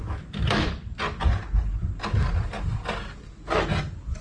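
A thin laser-cut wooden template being lifted off a wooden sign board: a sharp wooden knock about a second in, then a string of lighter knocks and scrapes of wood on wood.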